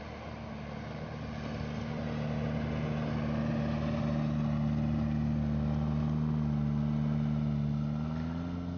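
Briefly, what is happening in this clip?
Off-road SUV engine running as the vehicle drives slowly through deep snow.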